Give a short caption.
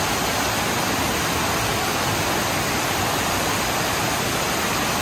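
FlowRider surf simulator running: a thin sheet of water pumped up over its padded wave surface in a steady, even rush.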